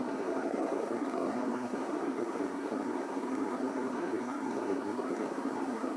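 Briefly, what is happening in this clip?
Safari game-drive vehicle's engine idling with a steady low hum.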